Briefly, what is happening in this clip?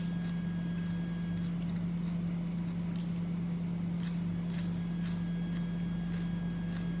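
Close-up eating sounds: scattered wet clicks and smacks of chewing and finger-sucking while eating with the hands. Under them runs a steady low hum, which is the loudest sound throughout.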